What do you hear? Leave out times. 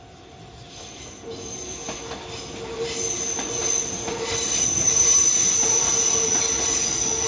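Electric trains, a Kyoto Municipal Subway 10 series set and a Kintetsu train, passing at close range. For most of the passage there is a steady high wheel squeal.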